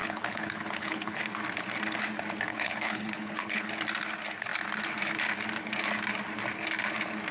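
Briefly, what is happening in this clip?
Laser-cut wooden marble machine running: steel ball bearings rolling and clattering along the wooden tracks, ramps and lifts in a dense stream of small clicks, over a steady whir from its drive gears.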